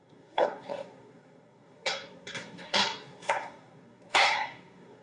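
Kitchen knife chopping bell pepper on a cutting board: about seven sharp, unevenly spaced chops, the loudest near the end.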